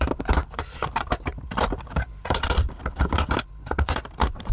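Number one Phillips screwdriver working the screws out of a plastic switch enclosure's cover: a string of irregular small clicks and taps of the tip and the plastic case.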